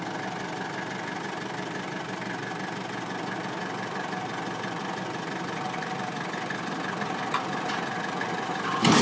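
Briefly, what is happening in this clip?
Kubota tractor's diesel engine running steadily under a pull.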